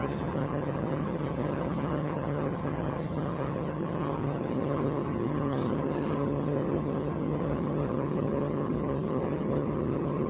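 A vehicle engine running steadily with a constant hum, loud and unbroken throughout.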